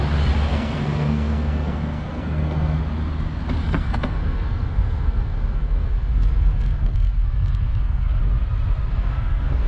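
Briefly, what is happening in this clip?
Steady low rumble of wind and road noise on a moving action camera's microphone. A faint high whine comes and goes, rising slowly in pitch.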